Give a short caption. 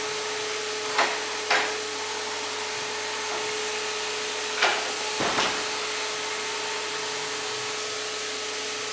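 HVLP paint spray gun and its air supply running steadily: a constant hiss over an even whine.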